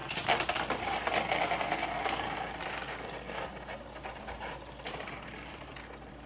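Three Beyblade Burst spinning tops whirring and clattering in a plastic stadium, knocking against each other and the walls with a rapid rattle and a whine in the first couple of seconds. The rattle fades steadily as the tops lose spin, with one sharp clack about five seconds in.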